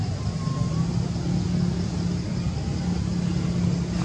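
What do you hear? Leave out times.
Steady outdoor background noise: a low rumble like distant traffic or an engine, with a constant high hiss and a few faint, brief whistle-like tones. No monkey call is heard.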